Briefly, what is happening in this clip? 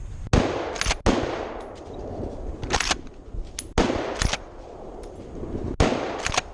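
Three rifle shots from a Blaser R8 in .30-06.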